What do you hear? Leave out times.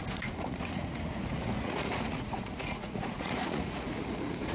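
Campfire of cardboard and kindling catching, crackling with many sharp pops.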